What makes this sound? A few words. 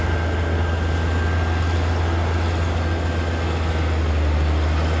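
bulldozer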